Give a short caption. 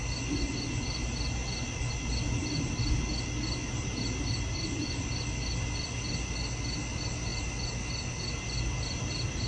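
A faint evening chorus of crickets and other insects: several steady high trills with one rapidly pulsing chirp above them, over a low steady rumble.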